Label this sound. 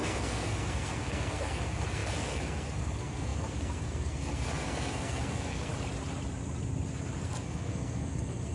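ocean waves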